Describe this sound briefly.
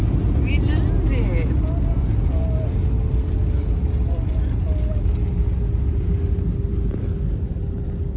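Cabin noise of an Airbus A320-family jet airliner rolling along the runway.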